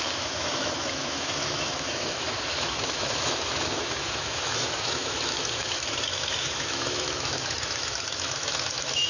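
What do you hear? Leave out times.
A group of motorcycles, cruisers and sport bikes, heading out together behind a sheriff's SUV: engines running and pulling away.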